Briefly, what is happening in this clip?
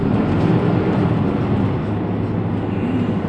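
Mercedes-Benz Citaro C2 city bus idling at a stop, its rear-mounted engine running steadily.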